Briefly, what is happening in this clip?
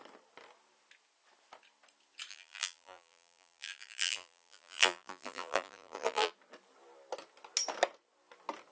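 Two metal-wheeled Beyblade tops, Galaxy Pegasis and Rock Giraffe, spinning and clashing in a plastic stadium: rapid, irregular clinks and rattles as they strike each other and the stadium walls. They come in two flurries.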